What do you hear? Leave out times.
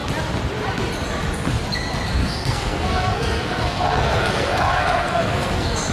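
Several basketballs bouncing irregularly on a wooden court, with a steady hubbub of many voices echoing in a large gymnasium.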